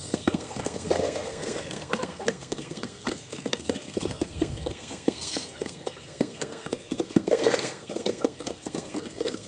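Rhode Island Red hens pecking feed from a trough: a fast, uneven patter of sharp beak taps and knocks.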